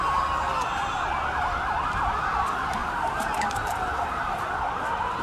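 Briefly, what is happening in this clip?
Several sirens wailing and yelping over one another, their pitches rising and falling and crossing throughout.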